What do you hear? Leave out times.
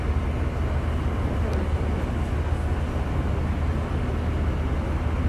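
Inland cargo ship's diesel engine running steadily, a constant low hum.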